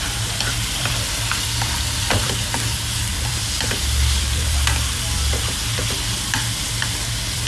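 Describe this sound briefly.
Winter melon and pork stir-frying and sizzling in a frying pan, a steady hiss. Wooden chopsticks stirring the food tap the pan with scattered sharp clicks. A steady low hum runs underneath.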